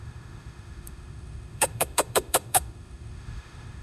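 Eastern chipmunk giving a quick run of six sharp chirps, each sliding down in pitch, a little under two seconds in.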